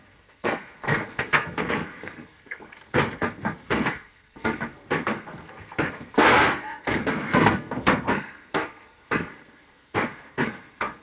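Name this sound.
fistfight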